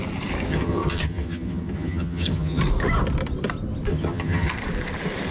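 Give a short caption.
Baitcasting rod and reel handled aboard a small fishing boat: a few sharp clicks and knocks.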